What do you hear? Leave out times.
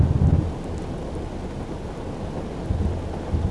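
Aerial fireworks shells bursting in low booms.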